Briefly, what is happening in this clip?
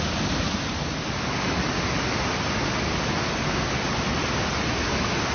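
Waterfall and stream cascades.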